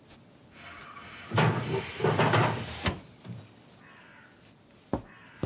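Crow cawing, two harsh calls about one and a half seconds in, followed by a few short, sharp knocks.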